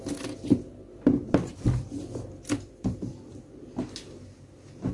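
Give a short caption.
An iPad in a folio case being handled and slid about on top of its cardboard box: a run of light knocks, taps and rubs.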